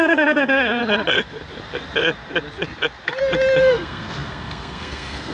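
A young man's loud, drawn-out yell, wavering and falling in pitch, then a few short vocal bursts and a brief held call about three and a half seconds in, over a steady outdoor background of wind and water.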